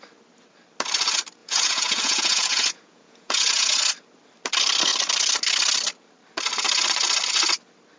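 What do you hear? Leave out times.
Coarse 60-grit sandpaper rasping against a purpleheart wood fidget spinner, hand-sanded in irregular back-and-forth strokes with short pauses between them, rounding off its sharp edges.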